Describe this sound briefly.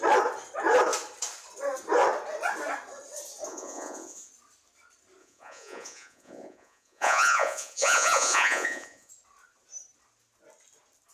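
Dogs barking.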